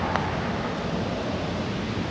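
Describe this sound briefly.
Steady wind noise on the microphone.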